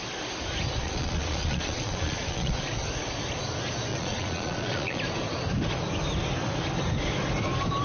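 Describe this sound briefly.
Cicadas calling in a steady, high-pitched drone.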